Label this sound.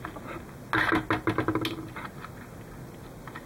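hand tool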